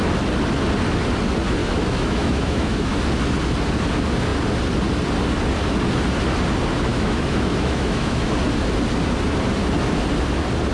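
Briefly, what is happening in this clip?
A 60-inch Orbinox fixed cone valve discharging water at full flow during a flow test: a loud, steady rush of water and spray, heaviest in the low range.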